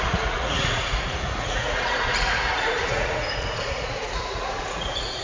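Hall noise of an indoor basketball game: low crowd chatter echoing in the gym, with a few soft basketball bounces on the hardwood court.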